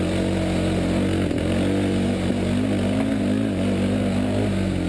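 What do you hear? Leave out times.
Yamaha Warrior 350 ATV's single-cylinder four-stroke engine running under load on a rough trail, its pitch rising and falling with the throttle.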